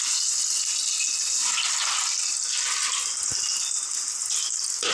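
Raw banana slices deep-frying in hot oil in a steel pan: a steady sizzling hiss with scattered crackles, one sharper pop near the end.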